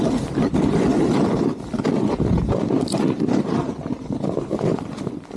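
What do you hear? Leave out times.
Snowboard (Gnu Headspace) edges and base scraping and chattering over snow at speed.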